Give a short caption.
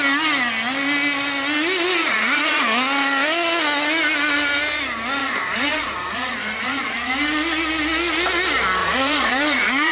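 Radio-controlled car's motor revving up and down with the throttle.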